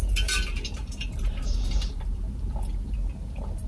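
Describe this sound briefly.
Scattered light clicks and ticks as an insulated tumbler with a straw lid is picked up and handled, with quiet sipping through its straw.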